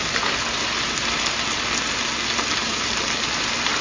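A thin stream of hot boiling water pouring steadily into a plastic bowl of dry ramen noodle blocks, giving an even splashing hiss.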